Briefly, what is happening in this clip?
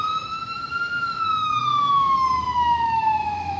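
Fire engine siren in a slow wail.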